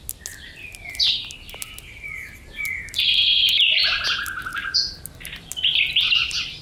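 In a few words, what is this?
songbird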